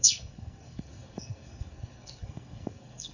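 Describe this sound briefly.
Saffron finch (canário-da-terra) singing.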